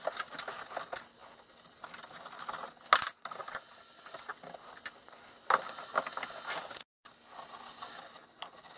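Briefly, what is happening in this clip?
Wooden-handled chisel paring and scraping wood out of the drilled hole in a birch log held in a bench vise: a long run of crisp scraping cuts and small clicks, cut off abruptly a few times.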